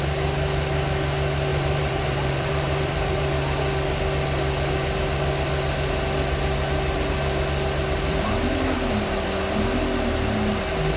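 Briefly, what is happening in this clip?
A bus's loud fan droning steadily at one unchanging pitch over the engine. Underneath it.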